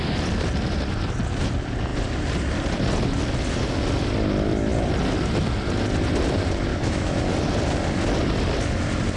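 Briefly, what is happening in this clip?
2016 Yamaha YZ450F's 450cc single-cylinder four-stroke engine running under way on a dirt trail, its pitch rising and falling as the throttle opens and closes, over a steady rushing noise.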